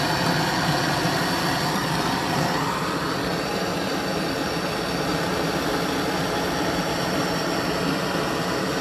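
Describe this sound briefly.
Hand-held gas torch burning steadily with a blue flame: a continuous rushing hiss with a faint hum in it.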